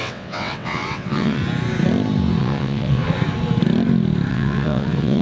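Small 50cc moped engines running close by, revved up and down with the pitch rising and falling in swells about once a second.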